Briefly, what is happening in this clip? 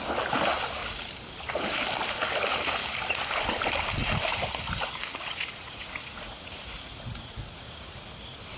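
Hooked bass thrashing and splashing at the water's surface on a buzzbait.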